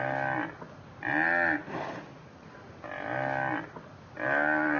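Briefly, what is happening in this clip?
Water buffalo lowing.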